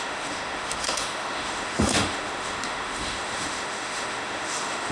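Light metal clicks and knocks as a piston fitted with its rings is picked up and turned over by hand: a couple of quick clicks about half a second in, a louder knock a second later, a small tick, and a dull thump near the end.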